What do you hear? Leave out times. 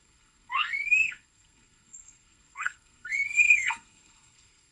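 Two-day-old husky puppy crying while nursing.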